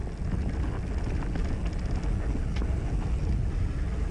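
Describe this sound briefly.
Mountain bike rolling along a rocky dirt singletrack, with wind buffeting the microphone and the bike rattling and knocking over stones now and then.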